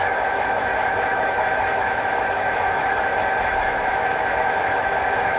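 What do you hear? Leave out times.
HO scale model diesel locomotive's sound decoder playing a steady idle hum through its small speaker.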